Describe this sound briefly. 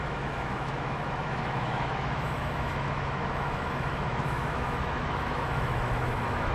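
Approaching C-class diesel-electric freight locomotives run with a low, steady engine rumble that grows gradually louder.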